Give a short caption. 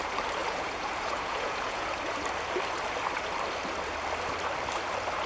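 Shallow spring snowmelt brook babbling steadily as it runs over its stony bed.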